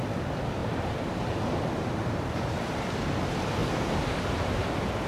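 Ocean surf: waves breaking and whitewater rushing, a steady noise with wind buffeting the microphone.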